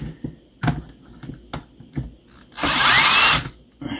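A cordless drill/driver runs in one short burst of under a second, its motor whine rising in pitch. It is preceded by a few light clicks of plastic parts being handled.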